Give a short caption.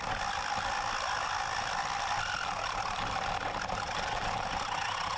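On-board sound of a toy RC buggy driving over dirt: its electric motor whining, with the plastic body rattling as it bounces over the ground.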